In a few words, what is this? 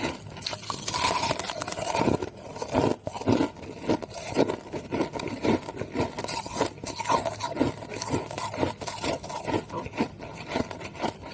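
ice chewing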